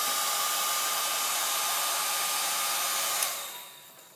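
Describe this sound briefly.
Small handheld hair dryer running on its low setting, a steady rush of air with a thin whine.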